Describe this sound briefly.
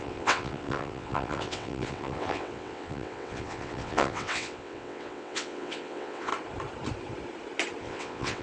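Hard plastic parts of a disassembled LG semi-automatic washing machine knocking and clattering as they are handled: a dozen or more sharp knocks at irregular intervals over a steady background hum.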